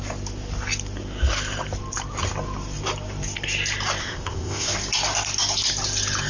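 A person eating noodles off a fork: wet chewing and slurping mouth sounds with many small clicks, over a low steady hum.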